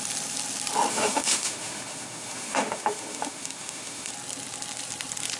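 Chinicuiles (red maguey worms) sizzling and crackling as they fry in hot oil in a frying pan. A sharp knock comes about two and a half seconds in, followed by two lighter ones.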